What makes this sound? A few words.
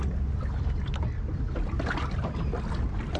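wind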